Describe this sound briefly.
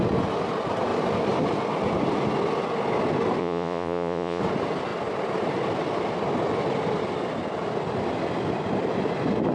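Passenger train passing close by at speed.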